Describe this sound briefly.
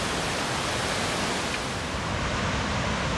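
Waterfall and river rapids rushing: a steady, loud roar of falling water.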